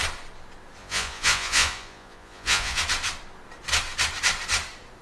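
Orange peel being zested on a metal box grater: quick rasping scrapes in short runs of several strokes, with brief pauses between runs.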